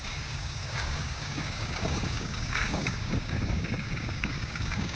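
Mountain bike descending a dirt trail: wind buffeting the microphone over a steady low rumble of tyres on the ground, with frequent small clicks and rattles from the bike over bumps.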